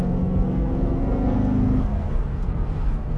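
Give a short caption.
Chevrolet Corvette C7 Stingray's 6.2-litre LT1 V8 under acceleration, heard from inside the cabin.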